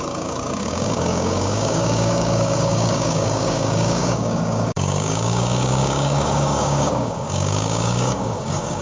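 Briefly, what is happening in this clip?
Tractor engine sound, laid over the toy tractor's pull.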